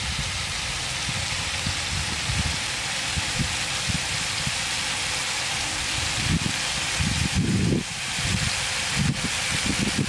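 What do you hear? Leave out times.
Pieces of beef sizzling in a frying pan as they are stir-fried, with a wooden spatula scraping and knocking against the pan; the sizzle is loudest early on and settles to a steady hiss. A few knife chops on a wooden cutting board come before the sizzling starts.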